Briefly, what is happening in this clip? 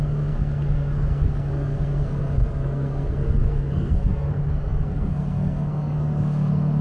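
Steady low hum of a motor vehicle over a low rumble of traffic.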